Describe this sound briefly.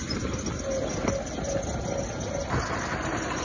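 Diesel engine of earthmoving machinery running steadily, with a squealing tone that comes and goes, at times in quick pulses, and a few short rushes of louder noise.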